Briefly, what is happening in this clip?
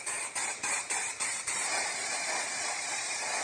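Hand scrubbing and sanding of a bent steel wire fan stand.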